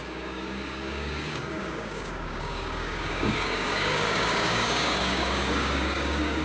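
A motor vehicle passing by: a low engine rumble and road noise that swell gradually, peak about two-thirds of the way through, then begin to fade. A short tick about halfway through.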